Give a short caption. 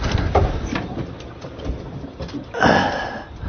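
Scattered sharp knocks and clatter on a small boat's deck as a freshly landed fish and tackle are handled, over steady wind and sea noise.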